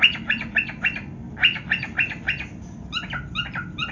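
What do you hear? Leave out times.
Pet cockatiel singing and chattering: runs of rapid, pulsed chirps broken up by short rising whistled notes, going on throughout.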